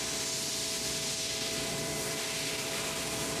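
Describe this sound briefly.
Omax 60120 CNC waterjet cutting: a steady hiss of the high-pressure jet.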